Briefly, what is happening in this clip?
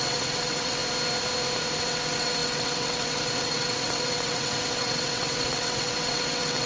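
Cessna 182's Continental IO-550 six-cylinder engine and propeller running steadily at full climb power, heard from inside the cockpit as an even drone with a thin steady high tone over it.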